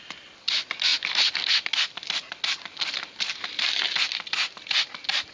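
Trigger spray bottle squirting soapy water onto a tubeless tyre's bead in rapid, repeated hissing squirts, starting just under a second in. The squirts are a leak check on the freshly sealed bead.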